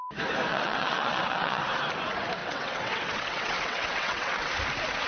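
A steady beep tone marking the blank in the question cuts off a moment in. Then a studio audience applauds.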